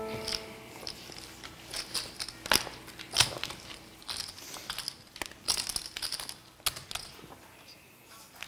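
A plucked-string chord rings out and fades away within the first second. After it come faint, scattered short clicks and crackles, irregular and a few at a time, dying away after about seven and a half seconds.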